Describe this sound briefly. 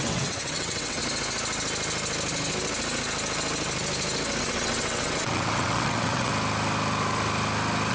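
Rustling and light knocks of snow being brushed off metal.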